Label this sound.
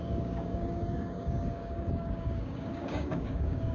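backhoe loader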